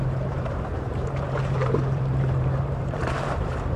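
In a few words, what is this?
wind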